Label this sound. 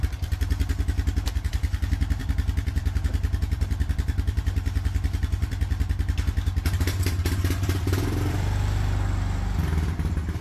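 engine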